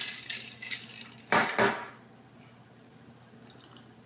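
A thick blended drink poured from a glass blender jar into a glass and scraped out with a wooden spoon, followed by two loud, sharp knocks about one and a half seconds in.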